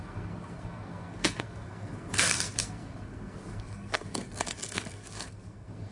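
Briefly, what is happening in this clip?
Packaging on a boxed earbook being torn open by hand.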